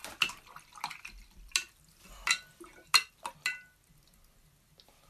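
Watercolour brush being rinsed in a water pot: water splashing and several sharp, ringing clinks as the brush knocks against the pot, the last about three and a half seconds in.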